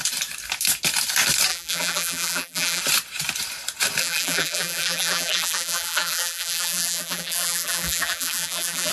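A parcel's wrapping being torn open and crinkled by hand, in irregular rustling bursts.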